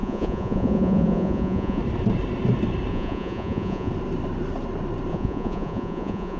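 Driving noise heard inside a car's cabin: a steady rumble of engine and tyres as the car slows to a stop behind a bus. There is a single sharp click about two seconds in.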